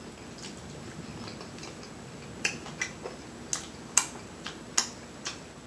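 Wet mouth smacks from sucking sauce off fingers: about nine short, sharp clicks at uneven intervals, starting a little over two seconds in.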